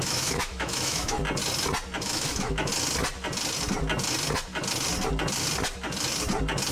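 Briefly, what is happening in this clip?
A circa 1926 Reid Type A two-stroke oil-field engine running at slow speed.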